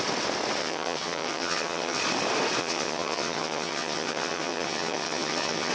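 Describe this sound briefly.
Yamaha XT1200Z Super Ténéré's parallel-twin engine running steadily at riding speed, heard through a steady rush of wind over the microphone.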